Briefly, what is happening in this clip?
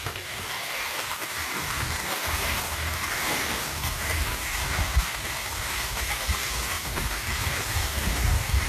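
Skis hissing and scraping over packed snow as the skier glides down, with wind buffeting the microphone in a low rumble.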